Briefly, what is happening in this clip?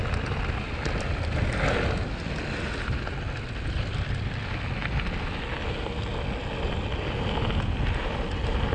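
Wind noise on the microphone over the steady rumble and crunch of mountain bike tyres rolling on a gravel track.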